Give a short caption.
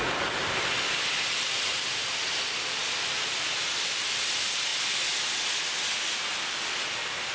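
Norfolk & Western J-class 611 steam locomotive easing forward with steam venting around its cylinders.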